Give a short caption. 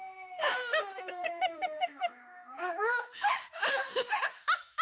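An Alaskan malamute and a Siberian husky howling together in long, drawn-out howls that slide down in pitch, breaking into shorter yips and woo-woo calls.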